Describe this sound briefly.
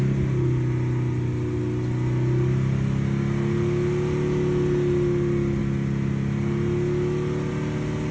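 Ford Mustang GT's 5.0 V8 held at a steady raised rpm, the pitch wobbling slightly.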